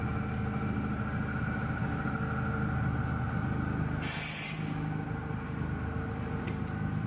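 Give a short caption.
YZ-4×3000 pulp egg tray forming machine running with its vacuum pump and air compressor: a loud steady machine hum.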